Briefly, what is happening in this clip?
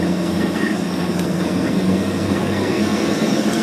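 Airliner engines heard from inside the passenger cabin, a steady hum while taxiing.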